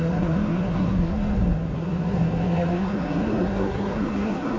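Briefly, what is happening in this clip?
Ultralight trike's engine and propeller running steadily while taxiing on the ground. The engine note steps up and down in pitch a few times with the throttle.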